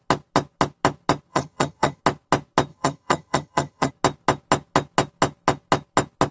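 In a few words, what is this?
hammer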